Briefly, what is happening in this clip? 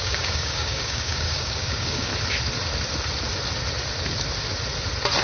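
Dung beetles frying in a hot metal wok, a steady high sizzle, with a metal spatula scraping and clicking against the wok as they are stirred.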